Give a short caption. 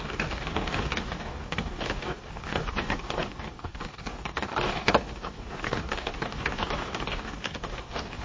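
Rain falling on a car, heard from inside the cabin through a phone on the dashboard: a steady hiss of rain with scattered drop ticks and a few louder single drop impacts.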